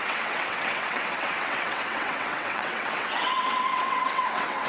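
Audience applauding with dense, steady clapping after a figure skating program. About three seconds in, a steady high tone is held for about a second over the clapping.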